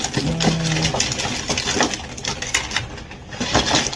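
Hands rummaging through a cardboard box of makeup: plastic cosmetic cases, bottles and tubes clicking and knocking against each other, with light rustling.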